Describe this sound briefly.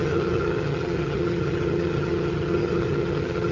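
Racing jet boat's engine running flat out at a steady, unchanging pitch, heard loud from the open cockpit, with a rushing noise underneath.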